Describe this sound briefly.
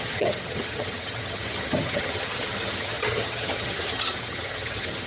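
Onions and tomatoes sizzling in a frying pan, with a few sharp clicks and taps along the way.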